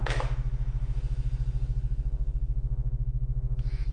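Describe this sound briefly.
A low, steady, rapidly pulsing drone of suspense film score, the same pitch throughout.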